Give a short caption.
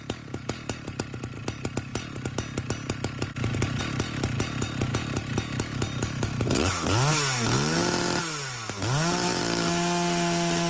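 Husqvarna 2101 two-stroke chainsaw idling with a steady pulsing beat.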